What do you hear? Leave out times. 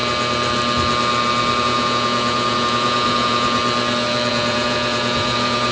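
Steady electrical hum made of several fixed tones, broken by a few short sharp clicks.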